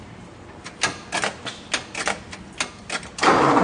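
A run of irregular sharp clicks, then about three and a half seconds in, the 1938 Packard Super Eight's L-head inline eight-cylinder engine cranks and fires with a sudden loud rush, the loudest sound here.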